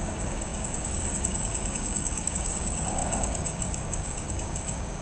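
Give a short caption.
Crickets chirping in a steady, high-pitched, rapidly pulsing chorus.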